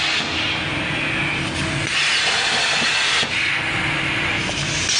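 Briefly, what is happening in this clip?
Hypertherm HPR260XD plasma torch on a CNC profiling table cutting 3 mm steel plate.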